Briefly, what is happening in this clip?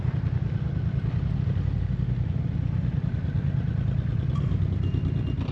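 Motorcycle engine running steadily with a low, rapid pulsing.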